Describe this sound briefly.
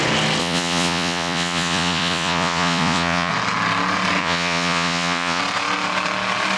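Several pure stock race cars' engines running hard around a dirt oval, their pitch rising and falling as the cars accelerate, lift and pass.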